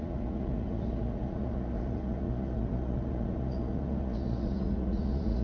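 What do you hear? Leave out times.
Inside a Mercedes-Benz Conecto articulated city bus: a loud, steady howl from the engine's cooling fan over the running engine, a sign of the bus's cooling fault that kept the fan howling all day.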